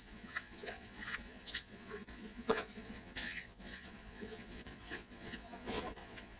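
Bare fingers mashing and mixing steamed rice with fried brinjal on a plate: faint, scattered soft squishes and small clicks, with one sharper click about three seconds in.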